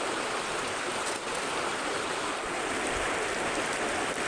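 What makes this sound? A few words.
river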